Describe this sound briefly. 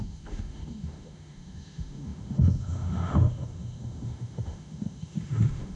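Canoe being paddled.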